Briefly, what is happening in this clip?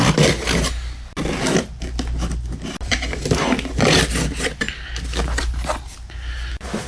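Long cardboard shipping box being slid, opened and emptied: repeated irregular scraping and rubbing of cardboard.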